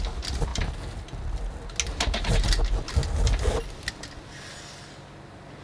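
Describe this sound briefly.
JUKI DSU-142 cylinder-bed industrial sewing machine stitching through a leather bag handle.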